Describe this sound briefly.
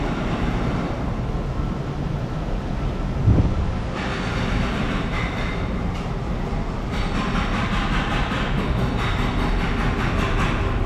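Steady city street ambience with a constant low rumble, heard by a walking microphone.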